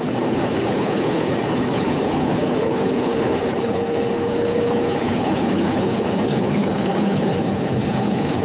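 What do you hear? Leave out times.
Budapest line 2 tram running, heard from inside the car: a steady rumble of wheels on rail with thin, steady wheel squeal tones.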